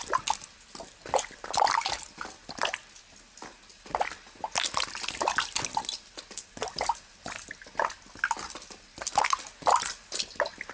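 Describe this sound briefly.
Water drops dripping into holes in cold snow, falling irregularly, singly and in quick clusters, each drop a short sharp plop with a brief pitched ring.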